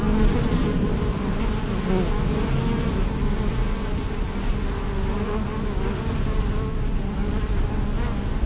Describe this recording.
A hive of bees in the back yard at Cambria Rd. Bees, schoolyard, birds, planes. A hot day after morning storms. WLD 2014. Roland R-9 with electret stereo omnis